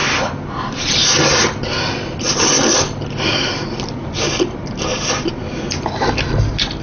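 A person slurping thick stir-fried instant noodles, with a few short, airy slurps about a second apart and soft chewing between them.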